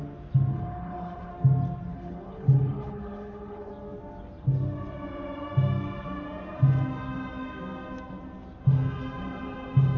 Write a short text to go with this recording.
a passion play procession heard in the streets of Dingli, Malta, (SD702 AT BP4025)